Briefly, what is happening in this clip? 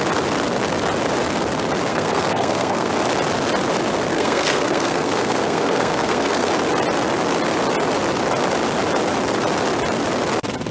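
Steady rush of wind noise on the microphone mixed with engine and road noise from a motorcycle cruising at highway speed, sped up fourfold.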